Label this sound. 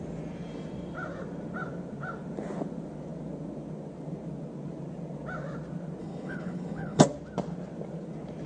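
bow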